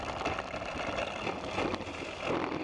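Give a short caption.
Adult big wheel trike rolling over brick pavers, a steady rumbling rattle from its wheels and frame.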